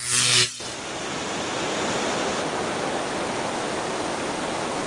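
Ocean surf breaking on a rocky shore: a steady, even rushing hiss. It is preceded by a brief, loud pitched sound in the first second.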